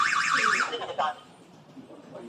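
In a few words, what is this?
alarm siren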